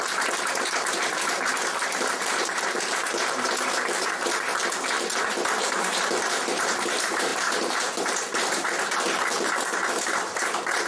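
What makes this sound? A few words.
applause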